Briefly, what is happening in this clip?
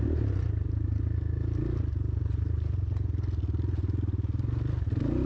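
Hengjian CB250 single-cylinder four-stroke dirt bike engine running at low revs.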